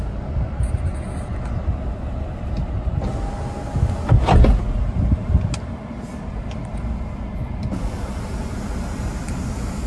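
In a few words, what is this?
sunroof motor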